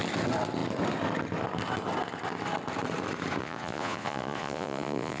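Fireworks going off overhead: a dense, irregular crackle of many small pops. It starts after a moment of silence at the very start.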